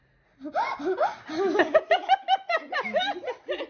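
Laughter: a person laughing hard in a long run of quick, repeated ha-ha pulses, starting about half a second in after a brief hush.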